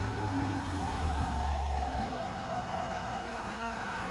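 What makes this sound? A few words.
fire truck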